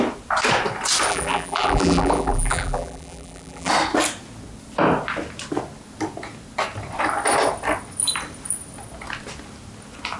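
Wooden room door being unlatched and opened: handle and latch clicks and a dull thump about two seconds in, followed by scattered soft knocks and rustles as people move through the doorway.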